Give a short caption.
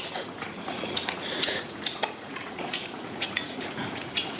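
Close-up eating sounds: slurping soft strips of food from a small bowl of hot-pot broth, with a steady stream of short wet smacks and clicks from chewing and lips, and chopsticks tapping the ceramic bowl.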